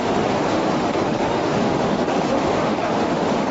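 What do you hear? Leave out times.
Dense crowd of football ultras chanting in unison, very loud and unbroken, overloading the recording microphone.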